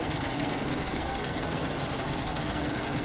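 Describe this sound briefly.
Diesel-hauled freight train approaching slowly, growing steadily louder as it nears.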